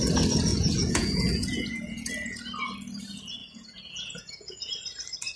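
Songbirds chirping and singing, many short calls overlapping, with a low rumble underneath that fades out about one and a half seconds in.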